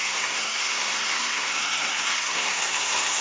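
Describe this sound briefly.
Several TT-scale model diesel locomotives and their wagons running on a model railway layout, a steady mechanical whirring and rolling from their motors and wheels on the track.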